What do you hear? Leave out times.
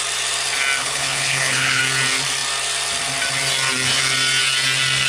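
DeWalt angle grinder fitted with a 4-inch chainsaw-chain wood carving disc, running at full speed and cutting into a wooden board.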